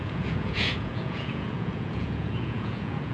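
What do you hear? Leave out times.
Street traffic.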